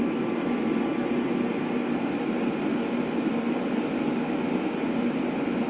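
Steady droning hum with a hiss from equipment running in a blacksmith's shop; no hammer blows.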